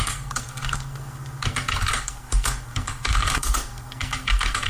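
Typing on a computer keyboard: short runs of key clicks, one run per word typed, with brief pauses between them, over a low steady hum.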